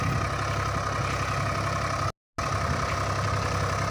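SAME 603 tractor's 60 hp diesel engine running steadily while pulling a tine cultivator across a field. The sound cuts out for a moment a little over two seconds in, then carries on the same.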